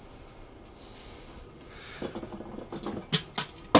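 Metal clinks and knocks from handling the Big Green Egg's cooking grate. They start about one and a half seconds in, and the sharpest knock comes about three and a half seconds in.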